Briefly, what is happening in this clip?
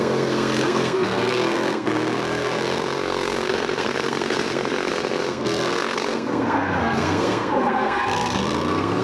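Square-body Chevrolet pickup doing smoky donuts: its engine revs rise and fall over and over while the rear tyres squeal and skid on the asphalt.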